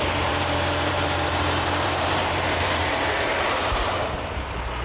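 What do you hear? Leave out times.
Sewer vacuum truck suctioning a catch basin through its rigid leader tube: a loud, steady rushing of air and water with the truck's engine humming beneath.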